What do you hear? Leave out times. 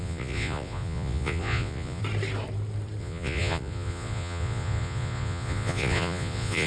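Spatula stirring and tossing ground meat with diced carrots, peas and corn in a hot wok over a steady sizzle.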